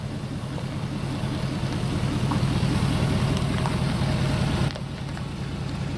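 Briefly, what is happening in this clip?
Ford F-250 Super Duty pickup truck driving slowly past at walking pace, its engine running steadily with an even, low pulsing note.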